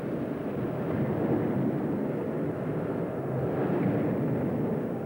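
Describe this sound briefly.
A loud, steady rushing noise from an old film soundtrack that starts suddenly and keeps up throughout, with no clear tune or voice in it.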